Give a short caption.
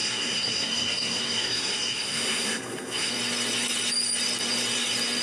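Metal lathe running with a parting tool cutting through the spinning lap barrel to part it off to length.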